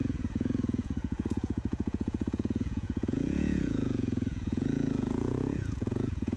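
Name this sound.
motorcycle engine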